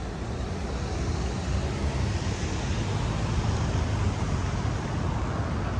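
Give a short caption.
Steady city road traffic.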